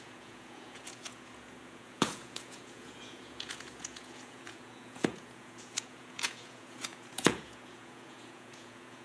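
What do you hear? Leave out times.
Cellophane shrink-wrap on vinyl LP record jackets crinkling as the records are handled and turned over, with several sharp knocks as the jackets are set down. A faint steady hum runs underneath.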